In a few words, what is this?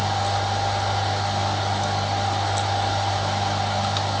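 hum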